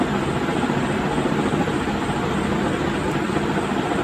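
Steady low background hum and hiss with no distinct events.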